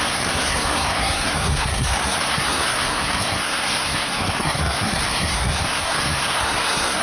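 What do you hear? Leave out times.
Fountain jets splashing into a basin: a steady rushing hiss of falling water, with brief low gusts of wind on the microphone now and then.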